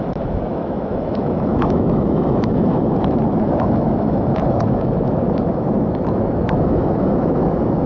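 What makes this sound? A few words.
waterfall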